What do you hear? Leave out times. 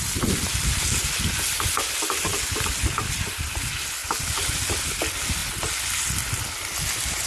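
Chicken and vegetables sizzling in oil and butter in a frying pan over a high-pressure propane burner, stirred with a wooden spatula that scrapes and clicks against the pan. A low rumble runs underneath and drops away briefly a couple of times.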